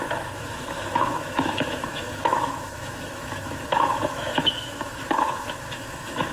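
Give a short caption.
Tennis ball struck by rackets and bouncing on a hard court during a long baseline rally.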